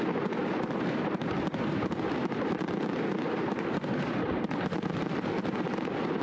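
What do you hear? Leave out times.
Aerial fireworks shells bursting in a dense, continuous barrage of rapid bangs.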